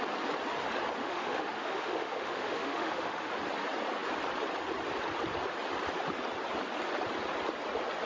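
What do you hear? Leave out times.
Shallow river water running over stones.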